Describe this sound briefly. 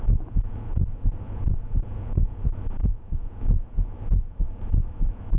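A man's heartbeat recorded close up and loud: a steady run of low, dull thuds repeating at an even pace.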